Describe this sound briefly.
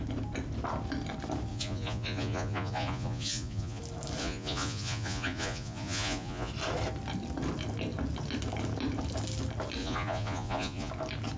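Close-miked eating of a large chocolate-covered choux cream puff: the crisp shell crunches and crackles on the bites, with soft wet chewing of the custard filling and melted Nutella and many small mouth clicks.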